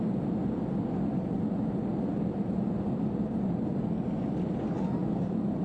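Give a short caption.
Airbus A321 cabin noise heard from a window seat over the wing during landing: a steady rush of engines and airflow.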